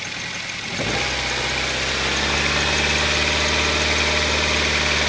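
Nissan QG15DE 1.5-litre four-cylinder twin-cam 16-valve engine idling on its first run after a timing chain replacement, with what the owner thinks is a misfire on one cylinder. About a second in it gets louder and settles into a steady low hum.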